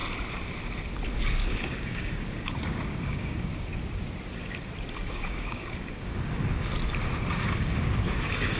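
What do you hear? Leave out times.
Kayak paddle strokes dipping into calm sea water, soft splashes and water lapping at the hull.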